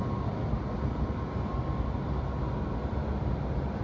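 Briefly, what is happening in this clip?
Inside a Beijing subway car standing at a platform.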